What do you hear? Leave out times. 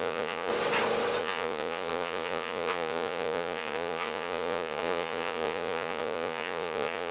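White Knight CL432WV tumble dryer running on low heat with a load of acrylics. Its motor gives a steady hum, and light irregular ticks and taps come from the clothes tumbling in the drum.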